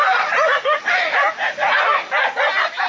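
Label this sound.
dog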